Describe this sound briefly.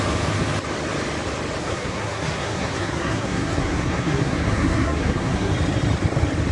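CNG auto-rickshaw riding along, heard from inside the cab: its small engine running with a steady low rumble.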